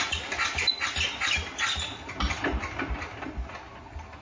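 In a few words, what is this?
handling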